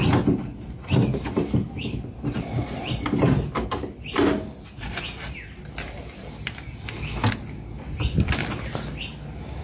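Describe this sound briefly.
Electric jigsaw cutting through a thin steel plate, a loud steady buzzing.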